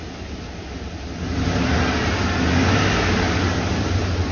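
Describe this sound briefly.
Vortec 5.7 V8 of a 1997 GM truck running at idle.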